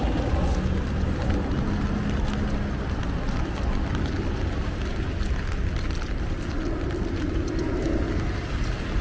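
Steady rain falling over a constant low city rumble.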